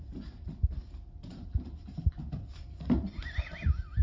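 Soft knocks and taps with a few louder thumps, then, about three seconds in, a dog's high, wavering whine that lasts about a second.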